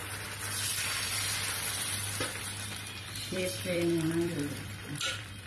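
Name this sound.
frying batter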